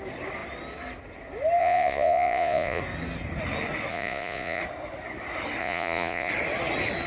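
RC drift cars running, their electric motors whining up and down in pitch as they throttle on and off. Two louder rising-and-falling whines come about one and a half seconds in, over a steady din.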